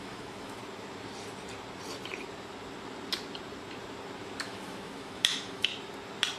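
A person chewing and eating, with soft wet mouth smacks and a handful of sharp clicks in the second half.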